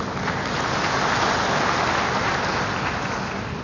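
A large audience applauding, a steady wash of clapping that swells slightly and then fades away near the end.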